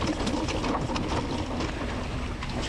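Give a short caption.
Niner WFO 9 RDO carbon full-suspension 29er mountain bike ridden fast over a rocky dirt trail, heard from a bike-mounted camera: a steady rumble of tyres and wind on the microphone, with frequent short clacks and rattles from the bike over rocks.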